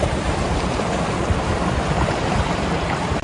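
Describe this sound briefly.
Rocky creek flowing over stones, a steady rush of water.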